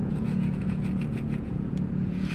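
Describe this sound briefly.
Steady low motor hum that slowly fades.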